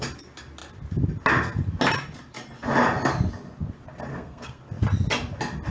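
Thin powder-coated GI (iron) sheet being bent and handled by hand, the metal flexing and rattling in several short, noisy bursts.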